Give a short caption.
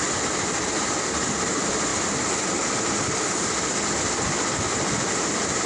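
Steady background hiss like a fan or air conditioner.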